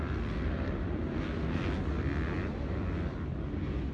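Motocross bike engines droning across the track, swelling and fading as they go round.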